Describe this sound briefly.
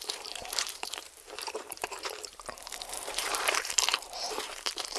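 A man biting into and chewing a cheeseburger, heard as a dense run of small sharp clicks and crackles of mouth and food sounds.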